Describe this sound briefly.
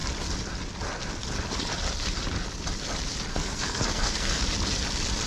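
YT mountain bike ridden fast down a loose dirt woodland trail: a continuous rush of wind on the camera microphone mixed with tyres crunching over dirt and the bike rattling.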